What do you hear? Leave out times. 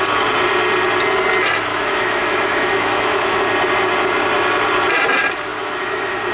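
Yanmar YT359 compact tractor's diesel engine running steadily at a set 1600 rpm while pulling a subsoiler through the ground at crawling speed.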